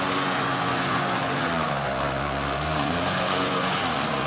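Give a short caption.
Airboat's engine and big air propeller running loud.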